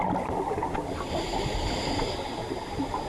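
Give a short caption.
Scuba diver breathing through a regulator.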